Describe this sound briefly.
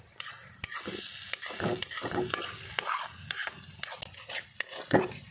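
Beaten egg with sautéed tomato, garlic and onion sizzling in a pan while it is stirred, the utensil scraping and clicking against the pan over and over: egg being cooked into a tomato sauce.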